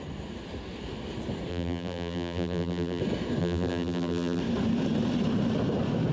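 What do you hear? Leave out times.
A train passing by.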